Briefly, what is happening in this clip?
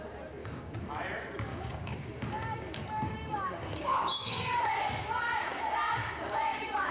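Basketball dribbling on a hardwood gym floor, with the talk and shouts of spectators and players echoing in the gymnasium.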